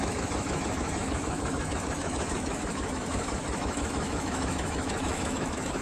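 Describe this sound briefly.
A boat's engine running steadily at a fast, even beat.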